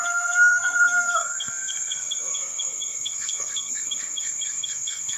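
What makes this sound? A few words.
rooster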